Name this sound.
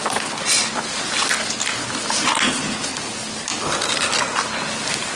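rustling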